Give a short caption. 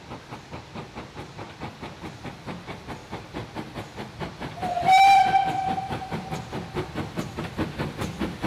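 GWR Manor class 4-6-0 steam locomotive No. 7820 Dinmore Manor working a short goods train, its rhythmic exhaust beats growing louder as it approaches.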